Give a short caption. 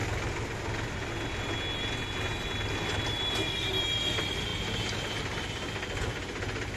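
Mahindra tractor's diesel engine running steadily under way, a constant low hum heard from the driver's seat.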